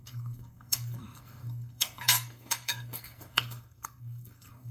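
Metal fork clinking and scraping against a plate as food is cut and picked up, with a few sharp clicks, the loudest about two to three and a half seconds in.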